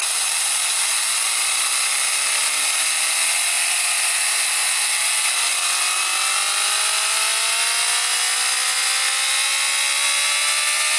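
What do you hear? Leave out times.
Compressed air hissing into a Tesla turbine that spins up a 110 volt electric generator: a loud steady hiss starts abruptly.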